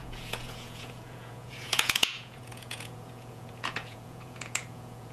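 A DJI Osmo extension rod being handled and adjusted, giving off sharp clicks of its parts: a few at first, a quick run of louder clicks about one and a half seconds in, then single clicks spread through the rest.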